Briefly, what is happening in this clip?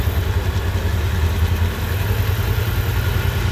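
Off-road vehicle engine running steadily at low revs.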